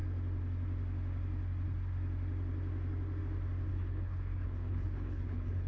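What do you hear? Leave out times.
Narrowboat's inboard diesel engine running steadily under way, a low even drone.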